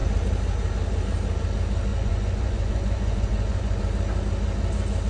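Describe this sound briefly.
Towing vehicle's engine running steadily at low speed while pulling a car on a chain.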